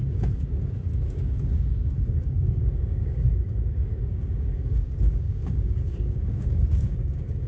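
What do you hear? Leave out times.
Steady low rumble of a car driving through city traffic, its engine and tyre road noise heard from inside the cabin.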